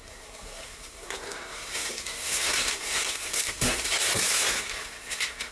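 Plastic garbage bag crinkling in irregular bursts as it is handled, loudest about three and a half to four and a half seconds in.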